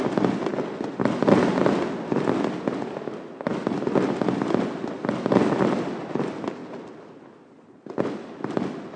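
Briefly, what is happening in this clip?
Many fireworks going off together: a dense run of bangs and crackling.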